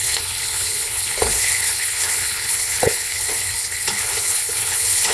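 Raw chicken pieces sizzling in hot oil with sautéed onion, tomato and garlic in a pan, a steady frying hiss with about five light knocks as pieces go in against the pan.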